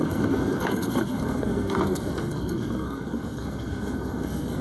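Class 3 electric mobility scooter rolling along a paved promenade: steady motor and tyre noise with a jangling rattle and a few sharp clicks.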